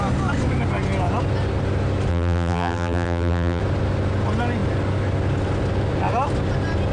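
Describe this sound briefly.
Steady drone of a minibus engine and road noise heard from inside the cabin while driving.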